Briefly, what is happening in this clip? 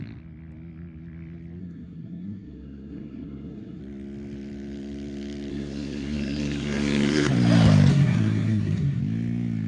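Off-road race dirt bikes going past at speed, engines revving hard and swinging up and down in pitch as each one approaches and passes.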